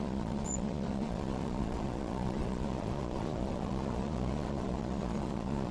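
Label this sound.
background rumble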